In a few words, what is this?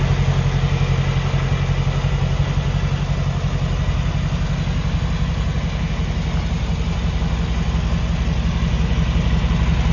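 car engine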